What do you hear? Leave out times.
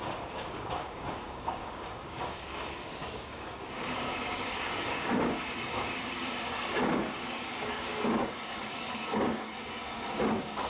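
Steam locomotive getting under way.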